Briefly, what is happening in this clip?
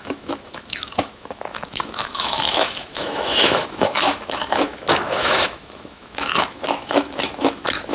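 Close-miked crunching and chewing of a batter-fried Korean hot dog's crispy crust: steady crackly chewing, with several louder bites along the way.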